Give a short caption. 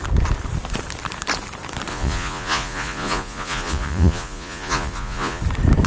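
A hiker's footsteps on a dirt and paved trail, with trekking pole tips clicking against the ground in a steady run and occasional low thumps.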